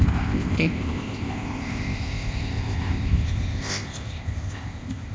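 Ford pickup truck running as it tows a long flatbed trailer loaded with round hay bales past, a steady low rumble that is loudest in the middle and eases off over the last couple of seconds.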